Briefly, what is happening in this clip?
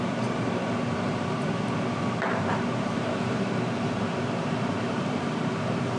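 Steady hum of a fan or ventilation unit in a small room.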